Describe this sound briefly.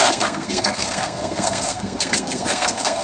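A few scuffing footsteps in work boots on a concrete floor.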